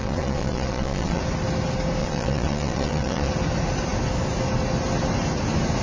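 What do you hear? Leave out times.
Steady drone of a semi truck's engine heard from inside the cab at highway speed, under a constant hiss of heavy rain and wet road spray.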